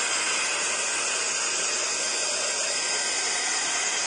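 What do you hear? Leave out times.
Handheld craft heat tool blowing hot air, a steady hiss with a faint high whine, drying freshly brushed black paint on a small canvas.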